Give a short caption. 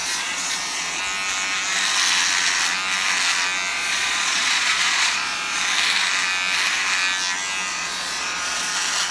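Handheld electric trimmer buzzing as it cuts through beard stubble, its loudness wavering as it is moved over the face.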